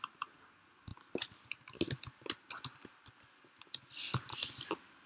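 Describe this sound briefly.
Typing and mouse clicks at a computer.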